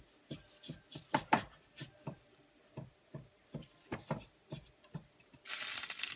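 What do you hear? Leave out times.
A wrapped stick of margarine knocking and rubbing around a frying pan as it greases it.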